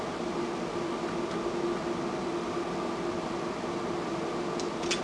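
Steady mechanical hum with a constant tone, and a couple of light clicks near the end.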